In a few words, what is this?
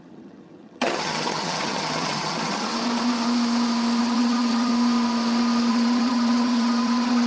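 blender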